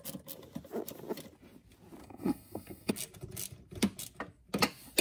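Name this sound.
ratchet wrench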